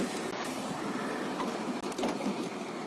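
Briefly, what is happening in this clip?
A bus engine running steadily.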